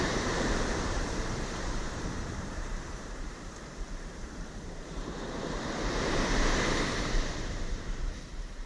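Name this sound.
ocean waves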